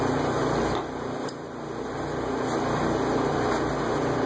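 Steady mechanical hum of a motor or fan running in the room, dipping briefly about a second in, with a couple of light clicks as small metal strut parts are handled.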